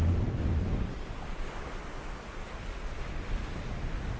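Wind buffeting the microphone, heaviest in the first second, over waves breaking and washing against the boulders of a rock jetty.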